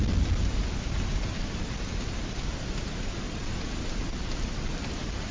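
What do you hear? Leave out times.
Thunderstorm.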